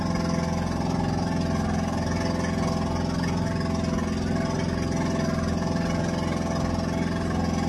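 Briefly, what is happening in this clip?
Motorised outrigger boat (bangka) engine running steadily at an even pitch.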